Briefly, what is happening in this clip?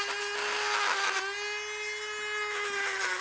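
Handheld Dremel-type rotary tool running at a steady high whine, its burr grinding pitted, corroded aluminium out of a VW Golf Mk2 GTI cylinder head's coolant-connection face.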